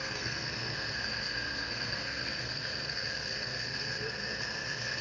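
Metal lathe turning a camshaft, the tool cutting and throwing off chips: a steady machining noise with a high whine.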